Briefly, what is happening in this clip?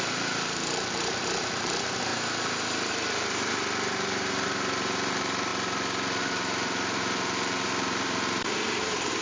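Tecumseh single-cylinder lawn mower engine running steadily at speed.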